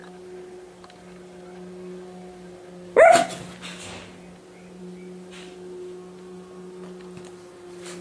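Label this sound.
dog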